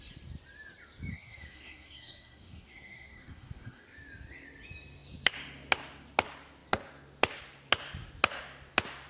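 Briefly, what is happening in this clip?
A hammer pounding a wooden stake into the ground with sharp, evenly spaced blows.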